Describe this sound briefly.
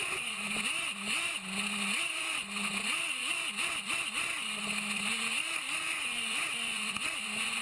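HPI Savage X 4.6 nitro RC truck's small two-stroke glow engine running at high revs, heard close up from the truck itself.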